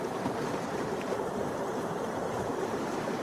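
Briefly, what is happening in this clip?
Stream water flowing and splashing between snow-capped boulders: a steady, unbroken wash of running water.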